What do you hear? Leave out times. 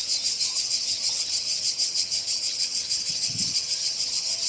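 Dense chorus of summer insects: a continuous shrill, rapidly pulsing buzz that holds steady throughout.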